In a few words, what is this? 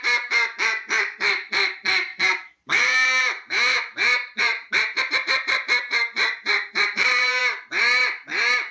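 mallard duck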